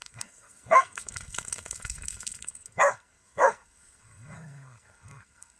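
Dogs at play barking: three short sharp barks, one about half a second in and two in quick succession about two and a half seconds in.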